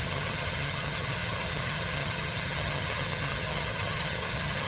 新板都會公園, Banqiao Dist., New Taipei City - Fountain
Fountain, Traffic Sound
Zoom H4n +Rode NT4
Banqiao District, New Taipei City, Taiwan, 29 November